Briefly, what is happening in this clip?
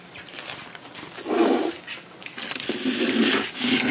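Scattered sharp taps and rustling as a long-haired cat moves about on a wooden desk beside a piece of popcorn.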